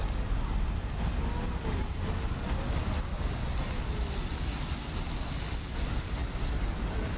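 Fountain jets spraying and splashing down into a shallow pool: a steady rush of falling water with a low rumble underneath. The hiss of the spray grows brighter for a couple of seconds around the middle as the jets shoot higher.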